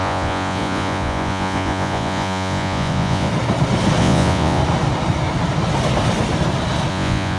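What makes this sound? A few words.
freight train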